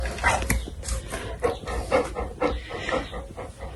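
Golden retriever panting softly, quick short breaths at about three a second.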